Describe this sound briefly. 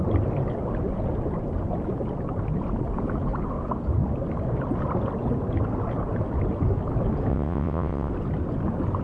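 Underwater ambience on a coral reef: a steady, muffled wash and rumble of moving seawater, with faint scattered clicks.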